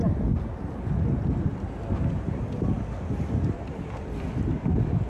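Gusty wind buffeting the microphone, over the low engine rumble of a large coach driving past.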